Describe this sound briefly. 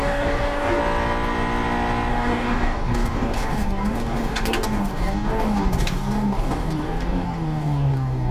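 Suzuki Swift rally car's engine at full throttle on gravel. First it comes toward the car-side microphone with a spray of gravel.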